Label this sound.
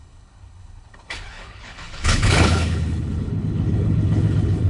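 truck engine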